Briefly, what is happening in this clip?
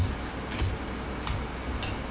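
Trading cards being handled and sorted by hand.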